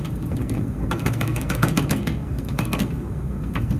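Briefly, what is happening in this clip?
Bundles of cotton swabs (Q-tips) dabbing paint onto paper on a table: a run of quick, irregular light taps, like typing.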